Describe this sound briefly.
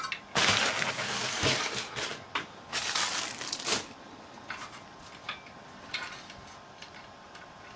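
Crumpled packing paper and a foil antistatic bag rustling and crinkling in repeated bursts as a CPU cooler is unwrapped by hand. The handling turns quieter.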